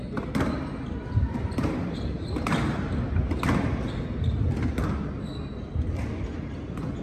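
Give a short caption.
Squash ball being struck by rackets and hitting the walls of a glass squash court during a rally.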